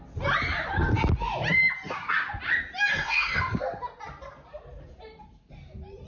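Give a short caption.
Boys' voices exclaiming and laughing.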